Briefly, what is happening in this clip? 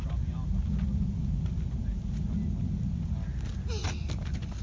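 Wind buffeting the microphone as a steady, uneven low rumble, with faint voices in the background.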